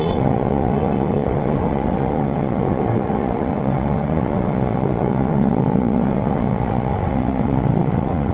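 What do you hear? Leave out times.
Motorcycle engine running at low speed in slow, congested traffic.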